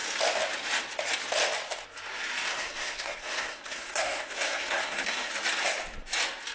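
Metal coins clinking and sliding against one another in rapid, continuous jingles as a hand gathers them in a coin pusher machine's payout tray.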